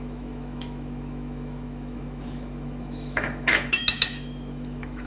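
A metal spoon scraping and clinking against bowls as chopped green chillies are tipped into a stainless steel mixing bowl: a couple of light taps, then a quick cluster of sharp clinks about three and a half seconds in and one more near the end.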